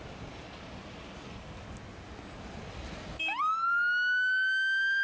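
Wind rushing on the microphone. Then, about halfway in, the siren of an Emergency One EV0 electric fire appliance starts: a wail that shoots up, climbs slowly for a couple of seconds, then starts to fall.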